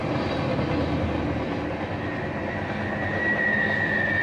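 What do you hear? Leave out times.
Cars of a Norfolk Southern mixed freight train rolling past steadily.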